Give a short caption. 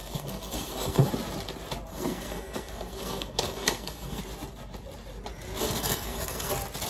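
Black tissue paper rustling and crinkling as it is handled and lifted inside a cardboard box, with a few light knocks.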